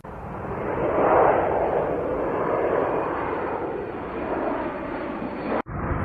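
A steady rushing noise, laid in during editing over a transition between clips. It swells over the first second and a half, holds, and cuts off abruptly just before the end.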